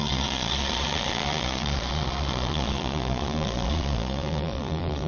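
Loud arena sound picked up by a phone: deep, pulsing bass from the arena's PA system under a dense wash of crowd noise, which swells about half a second in.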